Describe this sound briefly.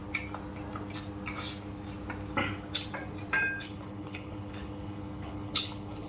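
Chopsticks and a spoon clicking and scraping against a stainless-steel rice bowl during a meal.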